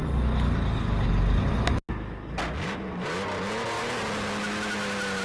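Chevy S10 pickup driving: low engine and road rumble heard inside the cab, then, after a sudden cut about one and a half seconds in, the truck's engine revving up and settling into a steady note as it drives by, with a steady high whine over it in the second half.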